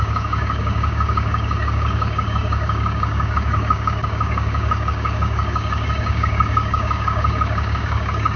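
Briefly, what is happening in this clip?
Motorhome engine idling steadily. A steady, rapidly pulsing high tone sits over the low hum throughout.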